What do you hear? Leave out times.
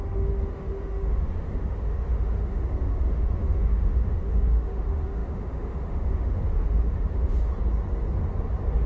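Calgary C-Train light-rail car running along the track, heard from inside the passenger cabin: a steady low rumble with a faint humming tone above it and a few light clicks from the wheels and rails.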